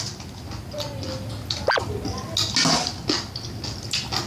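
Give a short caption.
Close-up eating sounds: a metal utensil clinking and scraping in a metal tray of papaya salad, with chewing and mouth clicks. There are scattered sharp clicks, a few of them loud.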